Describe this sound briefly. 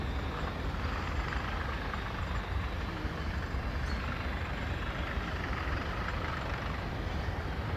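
City traffic rumble.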